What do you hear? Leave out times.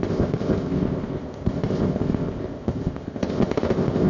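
Aerial fireworks shells bursting overhead.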